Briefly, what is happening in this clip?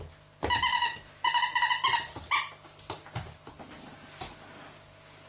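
A Dalmatian puppy at play, with light clicks and knocks on a hard floor.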